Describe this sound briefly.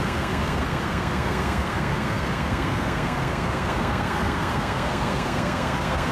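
Steady road traffic noise from a busy multi-lane avenue, with motor scooters and cars passing continuously.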